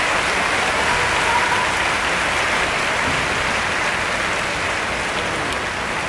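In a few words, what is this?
crowd applause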